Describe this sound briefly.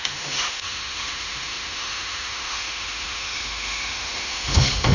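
Chunks of meat sizzling steadily as they fry in oil in a cast-iron kazan over a wood fire.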